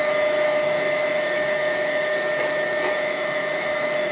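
Electric stand mixer motor running at a steady speed with a constant whine, beating butter, flour and an egg in a stainless steel bowl.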